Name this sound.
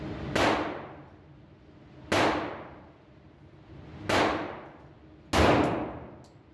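pistol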